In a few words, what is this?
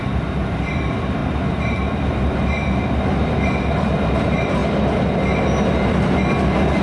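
freight train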